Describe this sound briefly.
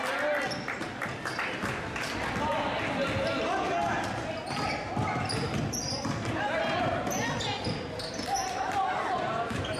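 Basketball game sounds in a large gym: the ball dribbling on the hardwood floor among the voices of players and spectators, with the hall's echo.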